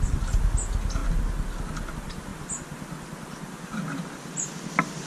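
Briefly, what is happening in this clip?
Small taps and scratches of a European goldfinch's beak and feet on a metal mesh feeder.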